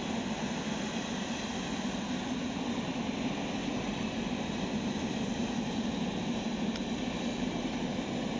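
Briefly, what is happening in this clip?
Freight train passing at speed on electrified track.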